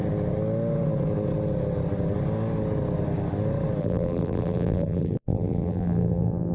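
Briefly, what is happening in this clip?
Arctic Cat snowmobile engine humming steadily at low revs.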